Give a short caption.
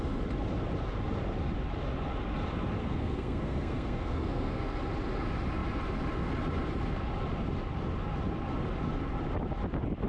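Loud, steady wind rush on the camera microphone of a road bike descending at about 50 km/h.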